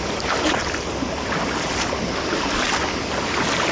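Steady rush of water from a river below a dam spillway, with scattered short splashes from wading through shallow water.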